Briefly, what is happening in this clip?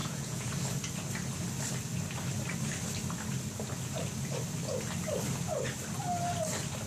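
A litter of whippet puppies eating together from one dish: many small clicks of feeding.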